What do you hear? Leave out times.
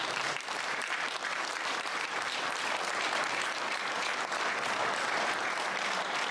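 Audience applause that breaks out suddenly and keeps up at a steady level.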